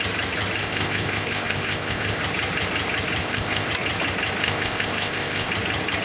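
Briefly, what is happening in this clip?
Tractor engine idling steadily with an even beat.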